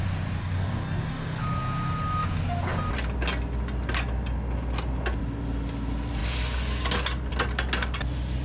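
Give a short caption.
Compact tracked excavator's diesel engine running steadily while its bucket scrapes and spreads gravel backfill.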